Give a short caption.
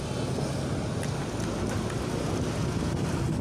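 Motor scooters running at low speed along a narrow street.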